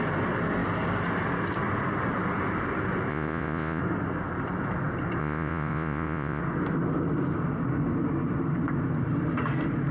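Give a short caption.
Road traffic on the street.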